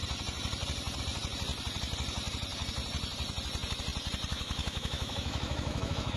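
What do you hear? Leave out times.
Engine of a homemade circular sawmill running steadily.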